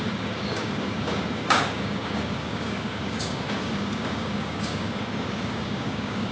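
Steady hum of kitchen ventilation, with one sharp click about one and a half seconds in and a couple of fainter ticks later.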